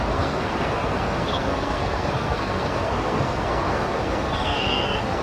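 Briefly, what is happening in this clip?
Steady wind buffeting the nest-cam microphone with rain, a low booming under an even hiss.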